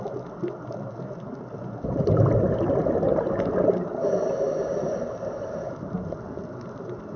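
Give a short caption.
Scuba diver's breathing through a regulator underwater.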